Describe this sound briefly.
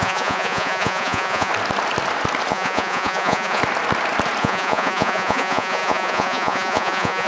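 An audience applauding steadily, many hands clapping without a break throughout.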